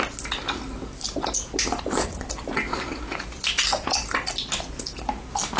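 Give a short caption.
Close-miked, ASMR-style wet squelching and sucking of soft honey jelly being squeezed from a plastic bear-shaped bottle into the mouth and eaten, full of many sharp, irregular wet clicks.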